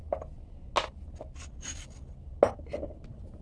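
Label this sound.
spoon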